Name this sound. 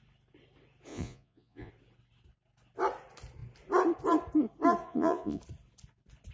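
dog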